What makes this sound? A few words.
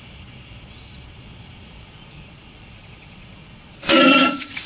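rifle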